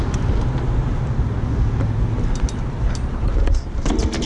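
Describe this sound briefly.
BMX bike rolling along a paved sidewalk: a steady low rumble of tyres and wind on the microphone, with passing car traffic.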